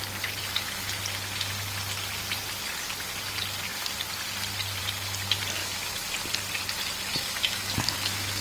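Masala-coated seer fish steaks shallow-frying in ghee over a low flame: a gentle sizzle with scattered small crackles. A faint steady low hum runs underneath.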